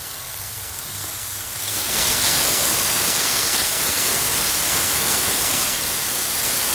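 Onion, bacon and rehydrated dried mushrooms sizzling in hot olive oil in a frying pan, a steady hiss that gets louder about one and a half seconds in.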